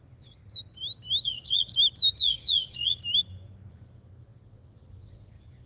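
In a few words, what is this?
seed finch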